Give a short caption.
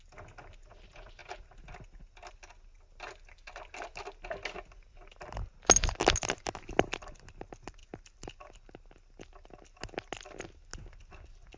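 A cat licking at the metal nozzle of a pet water bottle to drink, giving faint, quick, rhythmic licking clicks in bouts.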